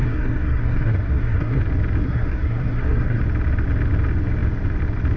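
Steady drone of a Robinson R22 helicopter's piston engine and rotor inside the cabin, in low forward flight as it picks up speed.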